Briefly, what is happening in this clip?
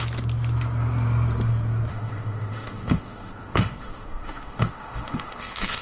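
Foil trading-card pack wrapper crinkling as the cards are slid out and handled.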